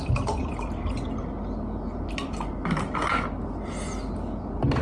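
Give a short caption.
Water poured from a plastic bottle into a glass, with small clinks and knocks as the bottle and glass are handled and set down on a table.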